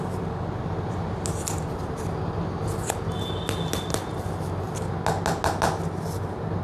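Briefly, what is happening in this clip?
Fingers handling a plastic ice cream cup and its clear plastic lid, giving scattered sharp clicks and taps: a few single ones.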